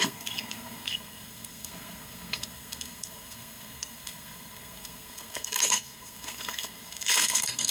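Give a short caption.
Plastic shrink-wrap torn off a sealed deck of game cards.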